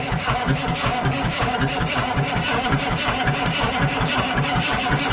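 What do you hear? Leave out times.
Detroit Diesel 3-53 three-cylinder two-stroke diesel being cranked over on its starter with a battery boost, a steady rhythmic churning, in an attempt to get the never-run crate engine to start.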